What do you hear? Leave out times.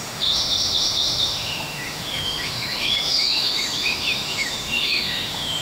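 Forest songbirds singing over a faint, even stream rush.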